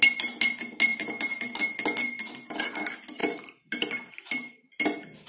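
Metal spoon stirring salt into water in a glass tumbler, clinking quickly and repeatedly against the glass, each tap ringing briefly. The stirring stops for about a second past the middle, then picks up again.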